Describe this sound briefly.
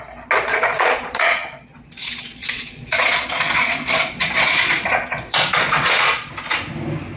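Dishes being washed at a kitchen sink: tap water running and splashing on and off, with plastic bowls and dishes knocking together.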